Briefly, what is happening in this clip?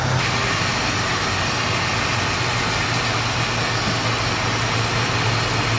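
A steady low mechanical hum, like an idling engine, under a hiss, with scattered sharp clicks and clinks of a fork and a stainless steel pot on a propane camp stove.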